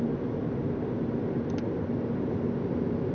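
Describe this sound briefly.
Steady road and engine noise of a moving car, heard from inside the cabin, with a faint steady hum under it.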